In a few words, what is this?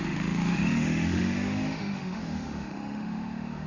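motorcycle engine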